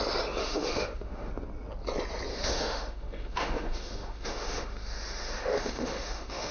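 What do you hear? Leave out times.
Close-miked eating sounds: a whole roast chicken being torn apart by gloved hands and chewed, with wet smacking bites and crinkles from the aluminium foil it sits on.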